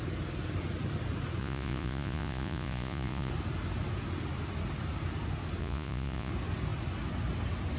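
Steady outdoor background rumble with hiss, unchanging throughout, with no distinct events standing out.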